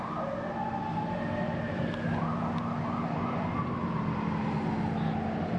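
Emergency vehicle siren sounding: a few quick rising sweeps a couple of seconds in, then a long slow fall and rise in pitch, over a steady low hum.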